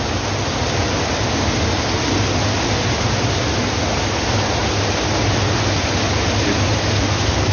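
Very heavy monsoon rain pouring down: a steady, loud, even rushing hiss.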